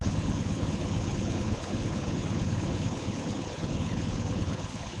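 Small boat's engine running steadily with a low, even hum, pushing a narrow wooden river boat along, with rushing wind and water hiss over it.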